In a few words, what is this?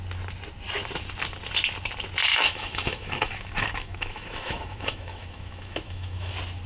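bubble wrap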